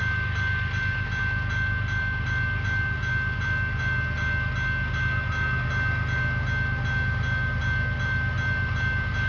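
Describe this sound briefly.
A railroad crossing bell rings steadily over the low rumble of a slow-approaching freight train's diesel locomotives.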